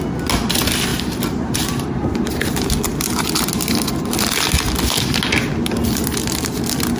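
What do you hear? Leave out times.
Cellophane wrapper of a Panini Prizm trading-card cello pack crinkling and tearing as it is opened, with cards being handled. The rustles come in short clusters.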